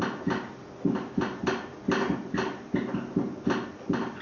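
Marker pen writing on a whiteboard: a quick, irregular run of short strokes and taps, about three a second, as kanji characters are drawn.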